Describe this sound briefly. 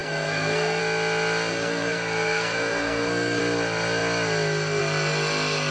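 Drag cars' engines revving in stages.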